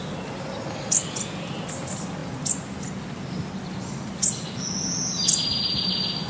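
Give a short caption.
Birds chirping.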